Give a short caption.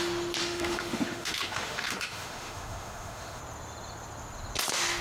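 Three shots from a .25 calibre PCP air rifle firing slugs.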